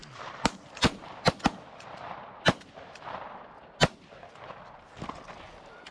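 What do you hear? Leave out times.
Several hunters firing shotguns at incoming geese.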